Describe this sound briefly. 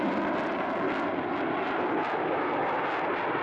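Eurofighter Typhoon's twin EJ200 turbofan jet engines, a loud steady jet roar as the fighter flies a display pass.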